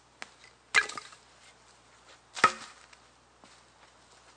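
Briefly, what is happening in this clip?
A knife shaving a wooden stick in a few light, short strokes.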